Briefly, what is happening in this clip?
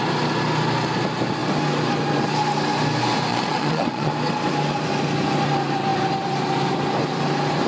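Go-kart's small engine running under load, a steady whine whose pitch dips and recovers a few times as the kart's speed changes, over a low steady hum.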